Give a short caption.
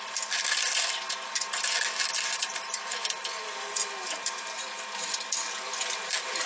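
Water boiling hard in a saucepan on an electric hob.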